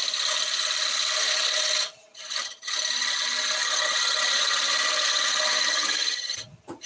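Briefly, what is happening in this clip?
Square-ended skew chisel scraping the face of a wood blank spinning on a lathe.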